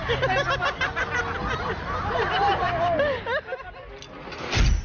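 A small group of people laughing and chattering without clear words for about three and a half seconds, then a single sudden loud burst shortly before the end.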